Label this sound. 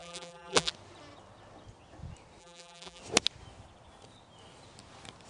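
golf shot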